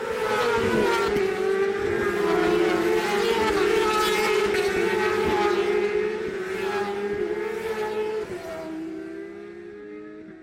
Jacksons Ln, Scarborough, UK - olivers mount road racing 2021 ...
bob smith spring cup ... 600cc Group A qualifying ... luhd pm-01 mics to zoom h5 ...